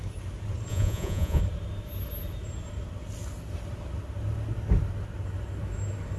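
Steady low hum of a vehicle engine running, heard from inside a car's cabin, with two dull thumps, one about one and a half seconds in and one about four and a half seconds in.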